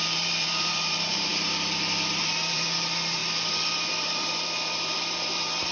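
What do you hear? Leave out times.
Robot vacuum cleaner running.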